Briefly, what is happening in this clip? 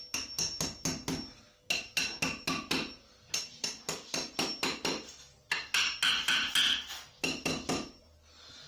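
Claw hammer striking the heads of screws, tapping plastic wall plugs through a timber batten past the plaster into the brick behind.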